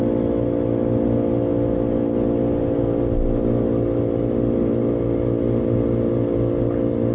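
A steady low hum made of several even tones, like a running appliance or motor in the room. There is one faint soft bump about three seconds in.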